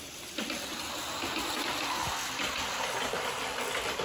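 Miniature ride-on railway train approaching, its wheels clicking and clattering irregularly on the track. It gets louder from about half a second in.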